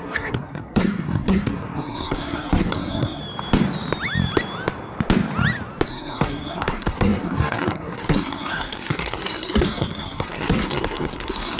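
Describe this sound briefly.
A fireworks barrage: a rapid, irregular series of sharp bangs from aerial bursts.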